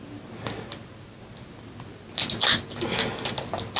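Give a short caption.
Sharp kitchen knife cutting into a plastic tube wrapper. A few faint clicks come first.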